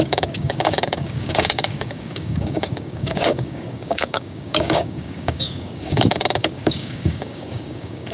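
Kitchen knife slicing tomatoes on a round wooden cutting board, the blade knocking on the wood in a series of sharp taps at uneven intervals.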